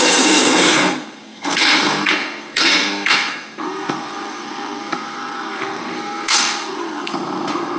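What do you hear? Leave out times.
Saeco Royal Cappuccino bean-to-cup coffee machine brewing a coffee.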